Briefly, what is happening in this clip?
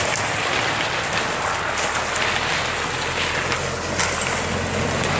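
Toyota Hilux Surf's engine running as the 4x4 drives slowly up through snowy brush, growing louder as it approaches, with wind on the microphone.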